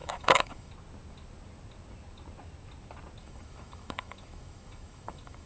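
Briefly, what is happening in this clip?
Kittens' claws snagging and scratching on the shaggy fabric of a cat bed: scattered light clicks and ticks.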